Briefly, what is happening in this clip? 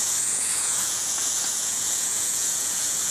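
Tomato-and-vegetable mixture sizzling and boiling hard in a cast-iron kazan over a fire on full heat.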